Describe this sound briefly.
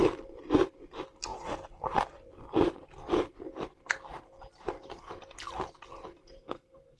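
Close-miked eating: a person bites into a large, crisp, flat sheet of food and chews it. Several loud crunching bites stand out, with many smaller crackling crunches of chewing between them.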